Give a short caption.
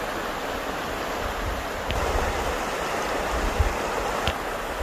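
Shallow mountain stream running between snow and ice, a steady rush of water.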